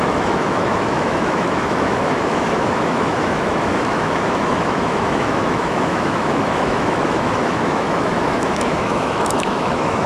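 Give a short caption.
River rapids rushing: a steady, unbroken roar of fast-moving water.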